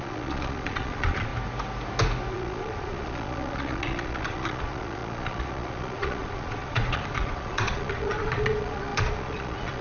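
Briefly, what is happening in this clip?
Typing on a computer keyboard: irregular keystrokes in short runs and pauses, over a steady low hum.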